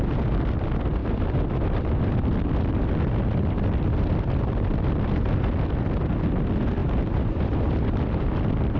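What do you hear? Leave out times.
Steady wind rushing over the microphone of a moving Can-Am Ryker 900, with the three-wheeler's engine and road noise blended underneath and no change in pace.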